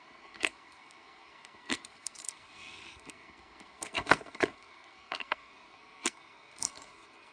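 Metal key rings jangling and clicking as guitar-jack plugs on key fobs are pulled one after another out of their panel sockets. The sounds come in about seven separate bursts, the loudest cluster a little past halfway. A faint steady tone sits underneath.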